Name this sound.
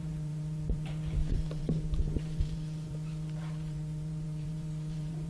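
electrical hum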